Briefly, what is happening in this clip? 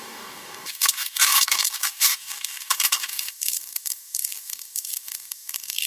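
Scattered clicks, taps and light scrapes of screws being handled and of a metal amplifier case being reassembled.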